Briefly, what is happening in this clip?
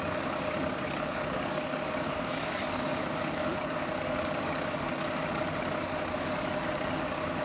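Diesel engines of fire trucks idling steadily.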